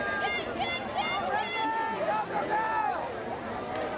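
Poolside spectators yelling and cheering for swimmers, several voices overlapping, some shouts drawn out.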